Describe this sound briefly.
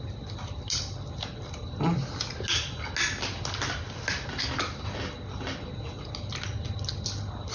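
Close-up chewing and crunching of crispy fried catfish and green mango salad.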